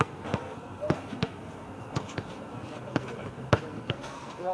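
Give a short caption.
Basketballs bouncing on an outdoor court: many sharp, irregular thuds, some overlapping, with indistinct voices of people around.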